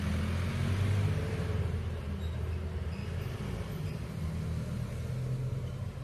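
Low, steady engine hum of a motor vehicle running nearby, loudest about half a second in, its pitch rising a little in the second half.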